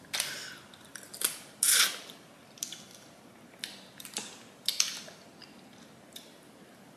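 Boiled crawfish shells cracking and snapping as they are peeled by hand, with sucking and chewing as the meat is eaten: a scattered series of about a dozen short, sharp cracks and wet mouth noises.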